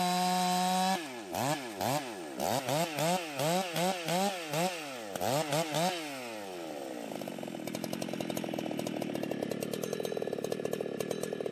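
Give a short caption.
Husqvarna 61 two-stroke chainsaw held at full throttle.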